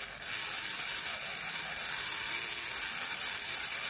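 The small X500 motor of a Tri-ang Stephenson's Rocket model locomotive runs on a battery held directly to its brushes, whirring steadily with its gears and wheels turning. It starts about half a second in. This is a bench test after the field magnet has been remagnetised. The running is lumpy because the battery contacts shift the brushes.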